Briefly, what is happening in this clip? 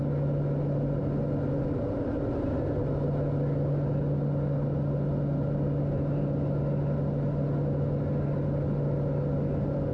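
LET L-410 twin-turboprop engines and propellers heard from inside the cockpit in cruise descent.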